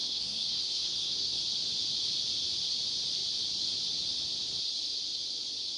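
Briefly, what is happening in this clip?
Male Zammara cicada held in the hand, buzzing steadily and high-pitched by vibrating its tymbals. It is a disturbance buzz at a perceived predator.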